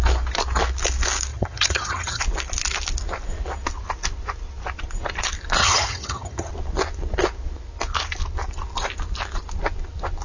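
Crunching bites and chewing of crisp Chinese fried dough sticks (youtiao): a dense, irregular run of sharp crackles.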